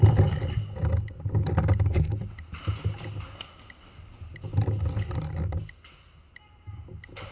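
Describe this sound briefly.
Paintball-game action heard from a camera mounted on the gun.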